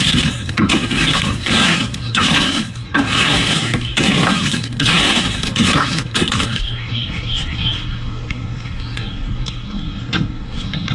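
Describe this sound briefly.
Lump charcoal in a Big Green Egg's ceramic firebox being stirred and raked with a metal ash tool, the pieces clinking, knocking and scraping together as the ash is worked down through the grate.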